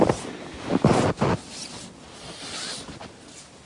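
Footsteps crunching in fresh snow, a few steps in the first second and a half, then fainter rustling of snow and clothing.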